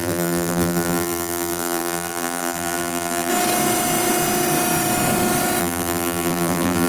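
Max-Pak MP60HD vertical baler's hydraulic power unit running, an electric motor and pump giving a steady hum and whine as the platen rises. It cuts off suddenly at the end.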